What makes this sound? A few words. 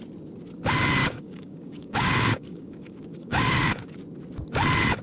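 sewing machine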